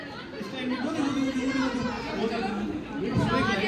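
Party guests chattering: many voices talking at once, overlapping, with no single speaker standing out.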